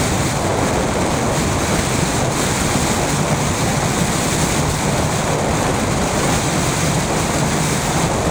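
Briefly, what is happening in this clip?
Steady, unbroken rush of airflow over the microphone of a hang glider in flight.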